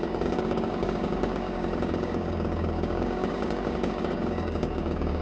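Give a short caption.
Homelite Super XL Automatic two-stroke chainsaw engine idling steadily on the bench with its bar and chain off, while its carburetor is tuned to hold an idle.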